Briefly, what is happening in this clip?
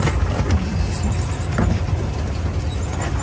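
A taped cardboard parcel being cut and torn open with a knife: a few scattered sharp clicks.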